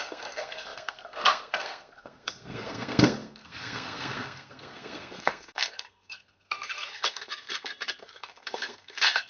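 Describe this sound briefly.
Plastic and metal casing of an inverter welder being handled and fitted back together: a steady run of clicks, knocks and light rattles.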